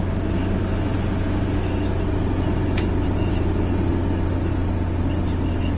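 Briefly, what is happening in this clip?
Motorhome driving along a road: steady engine and tyre noise with a strong low drone.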